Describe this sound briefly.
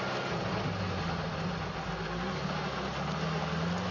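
The 392 V8 gas engine of a 1969 International Loadstar 1700 fire truck idling steadily, heard from under the truck beside the front axle.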